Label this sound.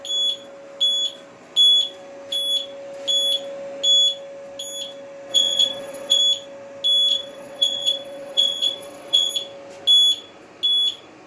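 alarm buzzer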